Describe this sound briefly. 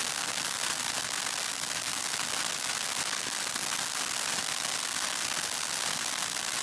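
Major League Pyro 'Freak Show' fountain firework spraying sparks with a loud, steady, dense crackling hiss.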